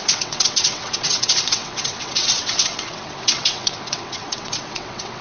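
Rapid, irregular clicks and crackles as hot almond brittle (caramelized sugar with almonds) is poured and scraped from a frying pan onto non-stick foil. The clicks thin out over the last couple of seconds.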